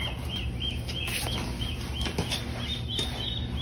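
A small bird chirping over and over, about four short chirps a second, over a faint steady low hum.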